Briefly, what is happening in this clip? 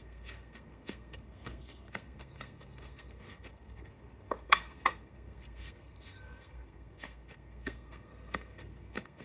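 Hands playing with slime. First come light clicks and taps of plastic carrot-shaped slime containers being handled and opened.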